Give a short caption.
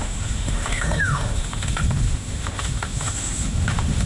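Bicycle ride over rough ground: irregular rattling clicks and a low wind rumble on the microphone.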